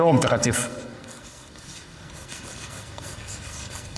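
A man's brief spoken sound right at the start. It is followed by chalk scratching and tapping on a blackboard in short, irregular strokes as a word is written.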